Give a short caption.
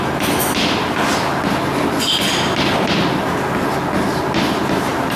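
Chalk writing on a blackboard: short taps and scrapes at irregular intervals as the chalk strikes and drags across the board.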